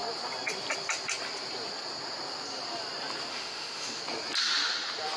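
Steady high-pitched drone of insects. About half a second in come four quick short clicks, and near the end one louder sudden burst with a short tail.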